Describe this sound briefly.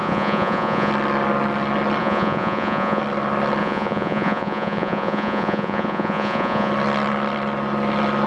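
Helicopter hovering with its rotor and turbine running steadily at a constant pitch.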